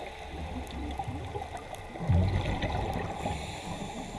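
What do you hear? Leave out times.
A scuba diver breathing through a regulator, heard underwater through the camera's housing.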